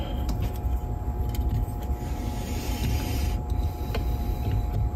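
Small clicks and a brief rustle of hands working on a cassette deck's belt and drive mechanism, over a steady low hum.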